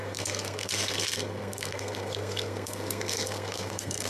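Crinkling of plastic sweet packaging with scattered small clicks and rustles as it is handled and picked open by hand.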